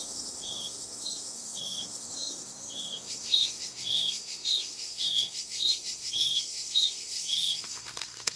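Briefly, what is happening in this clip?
Insect ambience.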